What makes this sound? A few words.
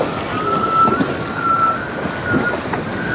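wind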